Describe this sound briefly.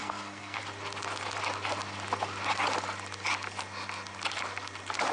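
Bicycle rattling and clattering over a rocky dirt trail, with irregular knocks as the tyres hit stones, over a steady low hum.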